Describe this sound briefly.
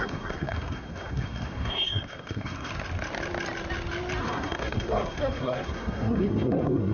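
Wind noise on the microphone and street traffic while riding along a city road.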